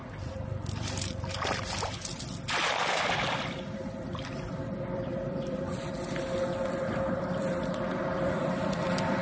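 A cast net is thrown and lands with a splash on a shallow pond about two and a half seconds in, after some brief rustling as it is swung. A steady droning tone grows slowly louder in the background after the splash.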